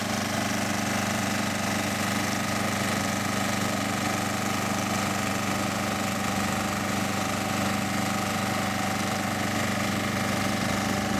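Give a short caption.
Engine of road-marking machinery running steadily at an unchanging speed.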